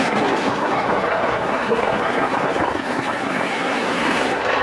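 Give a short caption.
Evinrude outboard motor running steadily at cruising speed, a constant engine drone with wind buffeting the microphone.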